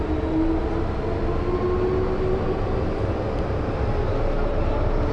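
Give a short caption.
MTR M-train electric multiple unit heard from inside the carriage as it pulls away and accelerates.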